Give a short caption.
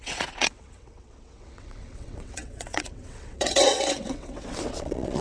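Stainless-steel camping cook pot being handled: scattered metal clinks, knocks and scrapes, with a longer scraping stretch late on.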